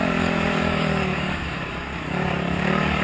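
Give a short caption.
Dirt bike engine heard from on the bike, revving up and dropping off again and again as the throttle is opened and rolled off along a trail.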